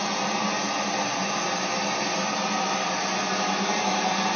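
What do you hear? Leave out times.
Model paddle-wheel steamer's D-10 steam engine running under steam, a steady hissing whir.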